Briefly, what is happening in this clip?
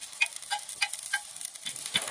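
Electric arc welding on a steel truck frame: the arc's steady frying sizzle.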